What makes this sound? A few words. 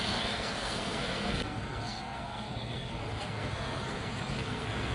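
car engine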